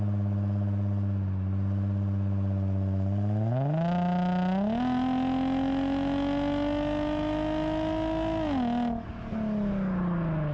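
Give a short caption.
Lexus IS350's 3.5-litre V6 exhaust through an HKS Hi Power catback and Invidia midpipe, heard right at the tailpipe on the move. The note climbs in pitch under two pulls.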